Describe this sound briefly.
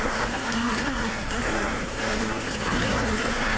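E-mountain bike riding a dirt trail covered in dry leaves over loose gravel: a steady rushing noise of tyres on leaves and gravel and wind on the microphone, with scattered knocks and rattles from the bike over the rough ground.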